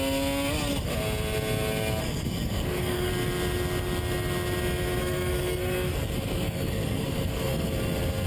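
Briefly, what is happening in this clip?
1975 Yamaha RD350's two-stroke parallel-twin engine, heard from on the bike with wind rush. Its pitch falls as the bike slows down.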